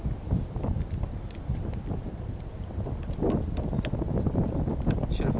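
Wind buffeting an action-camera microphone, a steady low rumble, with a few light clicks scattered through it.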